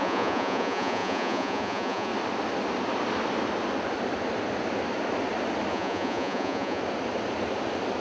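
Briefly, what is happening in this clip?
Ocean surf.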